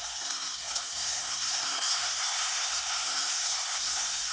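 Chopped tomatoes sizzling in hot oil with frying onions and curry leaves in a steel kadai: a steady hissing sizzle that grows a little louder about half a second in.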